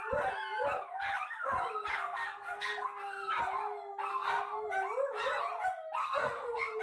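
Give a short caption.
Several pet dogs howling together, many voices overlapping and sliding up and down in pitch, with short sharp clicks scattered throughout.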